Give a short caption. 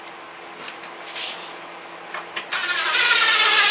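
DeWalt 20V cordless impact driver driving a deck screw through a wooden seat slat into the chair frame.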